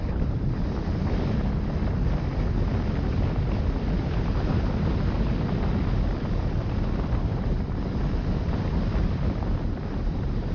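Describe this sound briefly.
Wind buffeting the microphone: a loud, steady low rumble with no break.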